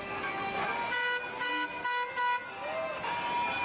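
The Bluesmobile's car horn sounding a run of short honks, starting about a second in and ending around two and a half seconds, over crowd chatter.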